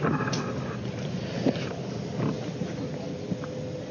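Low wind and handling rumble on a handheld camera's microphone, with a few soft knocks and a faint steady hum underneath.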